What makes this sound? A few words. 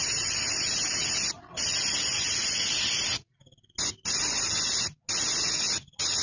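airbrush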